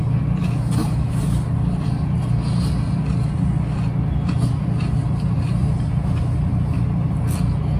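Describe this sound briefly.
Steady low machine hum, with faint chewing and a few soft mouth clicks from someone eating a chicken sandwich.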